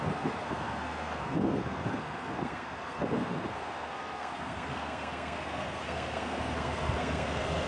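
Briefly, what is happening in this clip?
Steady outdoor road-traffic noise, with repeated gusts of wind buffeting the microphone.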